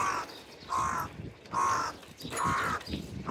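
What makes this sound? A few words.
crow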